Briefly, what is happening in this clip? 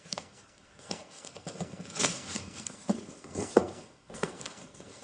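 Cardboard shipping box being opened by hand: irregular scrapes, rustles and knocks as the cardboard is cut and the flaps are pulled open and folded back.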